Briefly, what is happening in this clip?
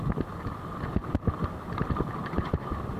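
Commencal Meta HT CrMo steel hardtail mountain bike rolling over a stony dirt track: tyre noise with frequent sharp knocks and rattles from the bike as it hits stones.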